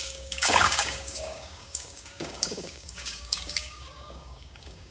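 A macaque biting and chewing a ripe mango: wet, squelching bites in short bursts, the loudest about a second in and another a little past the middle.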